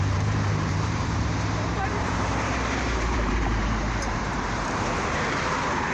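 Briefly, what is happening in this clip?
Road traffic at a city intersection: cars passing with a steady tyre-and-engine noise.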